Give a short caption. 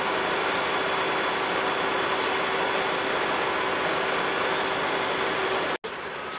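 Steady hum of parked emergency vehicles' engines running.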